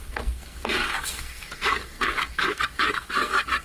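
A ladle stirring and scraping onion-tomato masala as it fries in oil in a clay pot (mannuruli). The strokes come quicker in the second half, about three a second.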